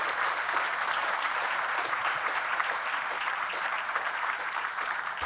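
Audience applauding in a hall, a dense, even clapping that dies down a little near the end.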